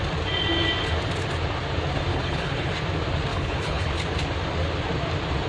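Steady background noise with a low rumble and hiss, and a brief faint high whistle about half a second in.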